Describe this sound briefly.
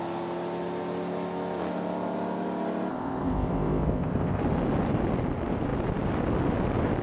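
Supercharged 5.7 Hemi V8 of a 2011 Ram 1500 at full throttle down a drag strip, heard inside the cab: the revs climb and drop back at each gear change.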